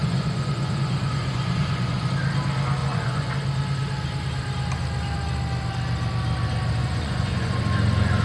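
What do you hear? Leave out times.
Diesel engine of an approaching CN freight locomotive: a steady low rumble that grows slowly louder as the train nears.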